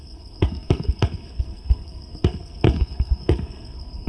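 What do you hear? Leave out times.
Aerial firework shells bursting, heard from about 750–800 m away.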